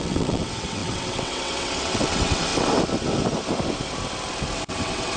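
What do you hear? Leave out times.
2010 Scion tC's 2.4-litre four-cylinder engine idling under the open hood, heavily buffeted by wind noise on the microphone that comes and goes in gusts.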